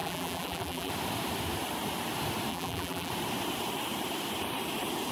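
Water pouring over a low stepped weir, a steady rushing.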